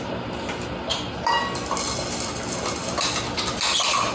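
Sparse light clicks and taps from red plastic measuring cups and a jar being handled, with a small cluster of ticks near the end as clumpy coconut sugar is tipped from the jar into a plastic measuring cup.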